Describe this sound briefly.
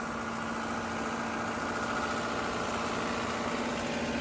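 Volvo EC150 excavator's diesel engine running steadily at a constant speed, heard close over the engine deck and engine compartment.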